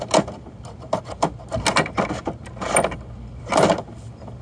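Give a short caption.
Hard plastic toy trash bins and their contents clattering and knocking in scattered bursts as they are handled.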